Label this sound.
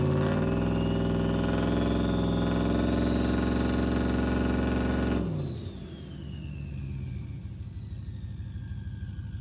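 truck engine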